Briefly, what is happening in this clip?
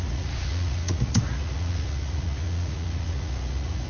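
A steady low electrical hum with a few short, sharp clicks.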